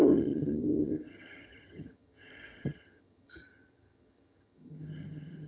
Sound effects > Animals
ANMLDog-Samsung Galaxy Smartphone, CU Aggessive Dog Barks, Snarls, Inside Window Nicholas Judy TDC
Aggressive dog barks and snarls outside a window at interior perspective. Performed by Brionna's dog, Avery.